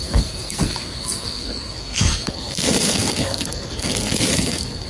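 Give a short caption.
Outdoor rural ambience with a steady, high-pitched insect drone.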